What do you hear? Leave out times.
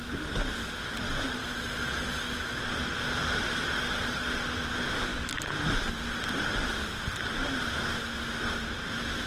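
Yamaha VX110 jet ski's engine running at a steady cruising pitch, with water rushing past the hull and wind noise.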